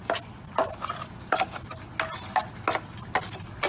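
A 4-inch drywall knife scraping and knocking against a metal mud pan while mixing thick quick-setting joint compound: about eight short, sharp strokes at an uneven pace of roughly two a second. Under it runs a steady high insect trill.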